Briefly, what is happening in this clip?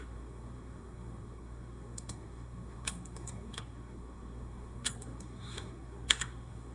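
Irregular sharp clicks of a computer keyboard and mouse in use, single presses and short runs of clicks, over a steady low hum.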